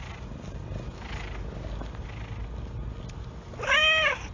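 Black cat purring steadily up close, then giving one short meow that rises and falls in pitch about four seconds in.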